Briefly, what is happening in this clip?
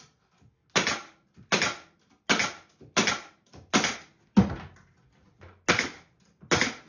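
Pneumatic stapler firing staples into the corner joints of a wooden beehive box.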